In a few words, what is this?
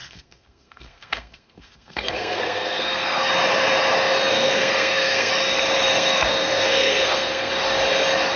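vacuum cleaner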